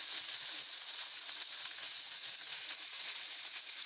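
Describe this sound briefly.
Whole shallots and garlic cloves sizzling steadily in hot sesame (gingelly) oil in a nonstick kadai.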